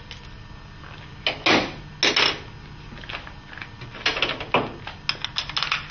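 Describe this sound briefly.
Workshop handling noises: a pencil, folding ruler and PVC window sash being put down and moved on a workbench, giving irregular light clicks and knocks.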